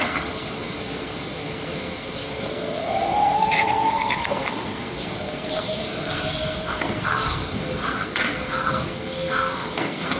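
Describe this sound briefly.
A siren wailing.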